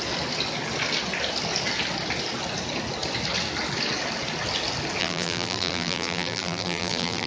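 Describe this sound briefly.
Heavy rain falling steadily on paving and foliage, with water pouring off the roof edge and splashing onto the wet pavement.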